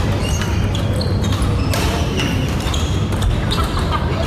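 Table tennis ball clicking off paddles and table in a serve and rally, with scattered ball clicks from neighbouring tables.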